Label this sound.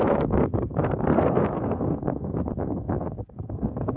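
wind noise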